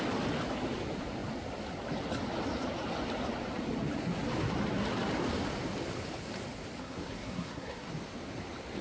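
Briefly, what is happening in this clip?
Sea waves washing onto the shore in a steady noisy wash, with three bigger surges as larger waves break.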